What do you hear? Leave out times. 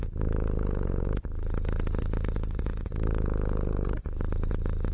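Domestic cat purring close to the microphone.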